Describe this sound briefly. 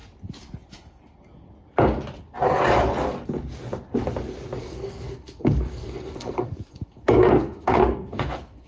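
Jars and food containers being picked up, moved and set down on a countertop.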